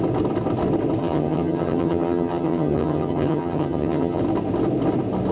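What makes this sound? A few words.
car engine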